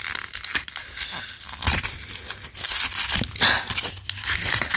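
Cardboard backing of a trading-card booster pack's retail packaging being torn apart by hand: a run of irregular ripping and crackling, busier and louder in the second half.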